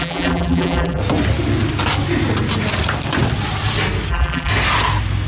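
Cloth rustling and being pulled off a wooden form on a vacuum press's rubber membrane, with scattered handling clicks, over a steady low hum.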